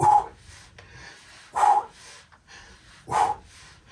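Three short, forceful exhalations of effort from a person doing crunch-type exercise, evenly spaced about a second and a half apart.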